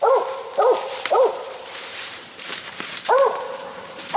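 Cur squirrel dog barking treed at a squirrel up in the trees: three quick barks in the first second and a half, then a pause and two more barks.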